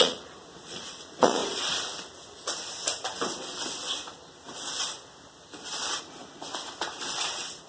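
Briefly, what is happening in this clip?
Hands handling plant pots and potting soil.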